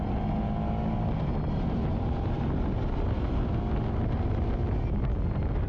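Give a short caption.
ATV engine running steadily while riding over a sandy dirt trail, under a dense low rumble of riding noise.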